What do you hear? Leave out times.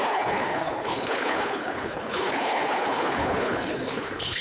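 Squash rally: the ball struck by rackets and hitting the court walls in a string of sharp impacts that echo around the court, with short high squeaks of shoes on the wooden floor.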